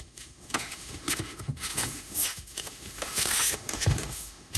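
Cardboard packaging being handled: a boxed oil-stick set is slid out of its cardboard sleeve, with rustling and a run of knocks and taps as the box is moved on the table. The loudest rustle comes a little past the middle.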